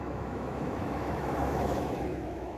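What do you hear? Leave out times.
A car passing on a wet road.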